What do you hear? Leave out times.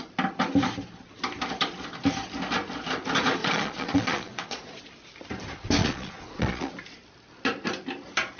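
Hand screwdriver turning out motherboard screws in a steel PC tower case: clusters of clicks, scrapes and small metal rattles come in bursts with short pauses between screws.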